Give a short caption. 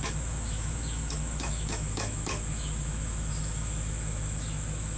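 Hammer tapping a sword blade on an anvil to straighten it.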